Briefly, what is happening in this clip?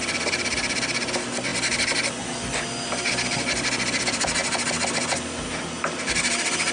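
Sandpaper wrapped over a file being rubbed back and forth along the wooden comb of a shotgun stock.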